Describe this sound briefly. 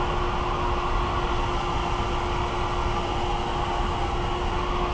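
Walnut-shell media blasting of the intake valves on a Volkswagen 2.0T engine: compressed air driving the media through the intake port gives a steady hiss, over the constant whine of a shop vacuum pulling the spent media and carbon out.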